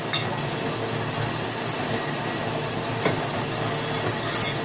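Steady hum and swish of a running dishwasher, with a few clicks of a fork against a plate, more of them near the end.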